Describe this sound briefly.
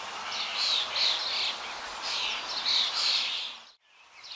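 Small songbirds chirping and calling over a steady background hiss.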